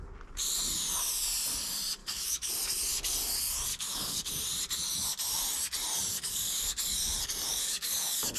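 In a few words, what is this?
spray can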